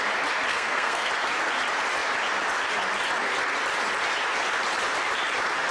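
A roomful of people applauding, a dense, steady clapping that holds at one level throughout.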